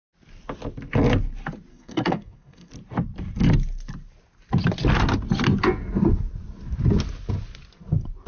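Keys jangling and a key working an old pickup truck's door lock, with a series of clicks and clunks from the handle and latch as the door is unlocked and pulled open.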